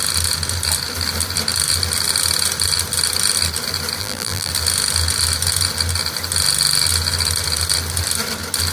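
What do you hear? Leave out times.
Custom CoreXY 3D printer printing at high speed (600 mm/s, 80k acceleration), its stepper motors and belt-driven print head making a continuous busy mechanical buzz with a steady high whine over a low hum, fluttering rapidly as the head changes direction.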